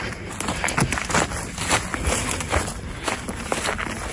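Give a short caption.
Footsteps crunching irregularly on dry grass and dirt, with rustling of the handheld camera, as someone walks slowly around a rock pile.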